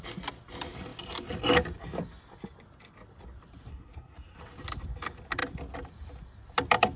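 Handling noise from an NKE Flash'O sensor's plastic box and cable being fitted against a wooden meter-cabinet panel: scattered rubbing, light knocks and clicks, with a denser run of knocks near the end.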